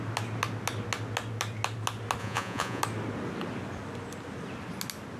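Knife striking a coconut's hard shell in quick, even taps, about four a second, to crack it open. The tapping stops a little over halfway through, and two more quick taps follow near the end.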